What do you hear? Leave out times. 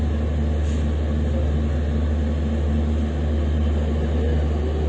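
Steady low rumble and hum of an Indian Railways train.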